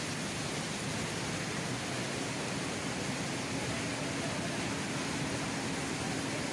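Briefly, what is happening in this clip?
Many weaving looms running at once in a large weaving shed, blending into a loud, steady, dense mechanical din.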